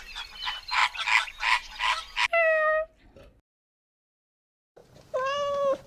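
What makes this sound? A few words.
flamingo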